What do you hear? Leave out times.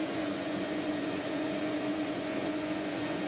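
Truck-mounted street sweeper running, its suction fan and brushes making a loud steady hiss over a steady hum.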